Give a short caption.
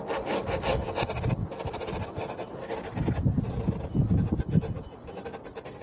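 Engine valve being hand-lapped into its seat in a Briggs & Stratton cylinder block with grinding compound.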